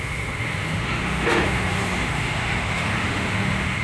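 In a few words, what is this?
knock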